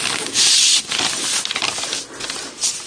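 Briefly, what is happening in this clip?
A wool pad rubbed back and forth along a dyed leather strap, applying a liquid finish.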